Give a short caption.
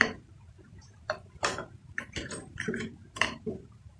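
Light, irregular clicks, taps and scrapes of small plastic toy kitchen pieces being handled, with a toy juicer twisted and knocked in its plastic bowl.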